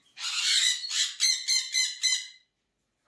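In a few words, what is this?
parrot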